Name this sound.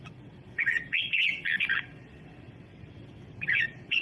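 bulbul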